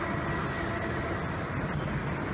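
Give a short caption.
Steady rumble of passing road traffic, with faint steady tones running through it.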